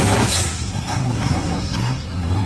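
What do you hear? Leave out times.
Rock bouncer buggy's engine revving hard in repeated bursts as it climbs a steep dirt and rock hill, dropping back between each one.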